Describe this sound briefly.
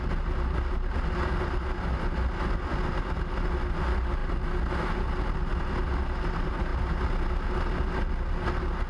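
Steady rumble of wind and road noise from a moving vehicle, heavy in the low end, with a faint steady hum.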